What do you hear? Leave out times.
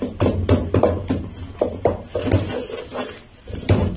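Wooden spatula scraping and tapping against a metal kadhai while stirring and pressing lumps of melting jaggery.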